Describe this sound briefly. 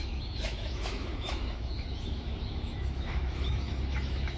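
Small birds chirping and calling many times over a low, steady outdoor rumble.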